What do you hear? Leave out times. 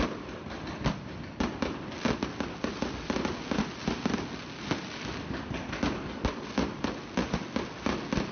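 Aerial fireworks display.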